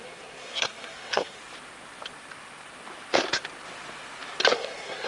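A blackened tin baking can knocked down onto a wooden block several times, sharp single knocks with two close together, to loosen a freshly baked loaf of bread from the tin.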